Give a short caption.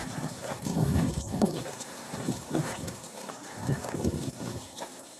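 Footsteps crunching along a bark-chip path at walking pace.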